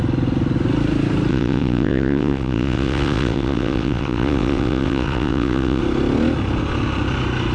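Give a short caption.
Dirt bike engine running under way, its pitch rising and falling as the throttle is opened and closed.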